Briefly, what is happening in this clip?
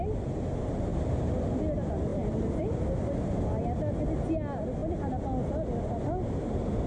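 Steady, loud rush of a waterfall and its swollen mountain stream, an unbroken roar of falling and churning water, with a woman's voice talking over it.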